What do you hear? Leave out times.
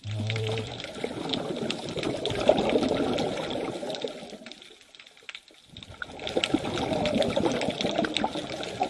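Scuba regulator exhaust bubbles heard underwater.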